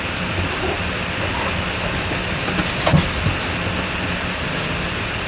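A cardboard box set down on a tabletop mat with one dull thump about two and a half seconds in, then a softer knock. Faint handling ticks come before it, over low room hiss.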